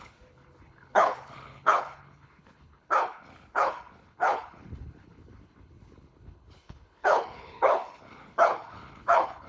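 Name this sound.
dog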